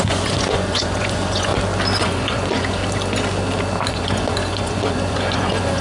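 Close-up chewing and mouth sounds of someone eating, with scattered light clicks of a fork and spoon against a ceramic bowl, over a faint steady low hum.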